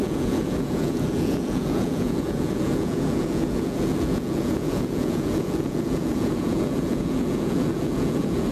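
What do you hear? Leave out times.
Steady cabin noise inside a Boeing 737 taxiing, the jet engines running at low thrust: an even low rumble that holds steady without rising or falling.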